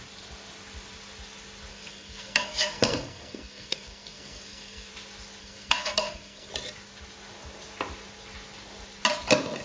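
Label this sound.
spoon and pot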